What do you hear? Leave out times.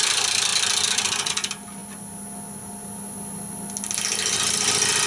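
Bowl gouge cutting into a spinning wooden bowl blank on a wood lathe.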